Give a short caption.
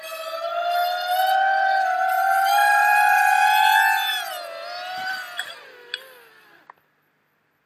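Quadcopter's four Racerstar BR2205 2600KV brushless motors and props whining under full throttle while straining to lift a heavy load of about two and a half kilos in a thrust test.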